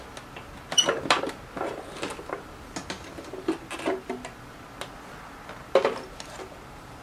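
Irregular hard-plastic clicks and knocks as the plastic housing of a small bagless vacuum cleaner is unclipped, pulled apart and its filter panel handled.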